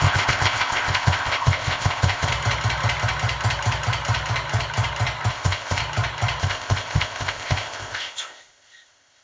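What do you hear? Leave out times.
1951 Vincent Comet's 500cc single-cylinder engine running through a straight-through, unbaffled silencer, loud with an even, thumping exhaust beat.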